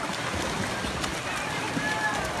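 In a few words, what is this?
swim race crowd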